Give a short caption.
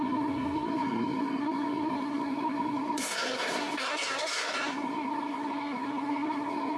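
A DIY big-bore pneumatic air rifle fires a single shot of a cast lead slug at about 320 psi.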